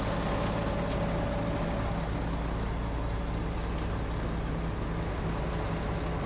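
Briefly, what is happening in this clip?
Mack AMI 335 diesel engine idling steadily.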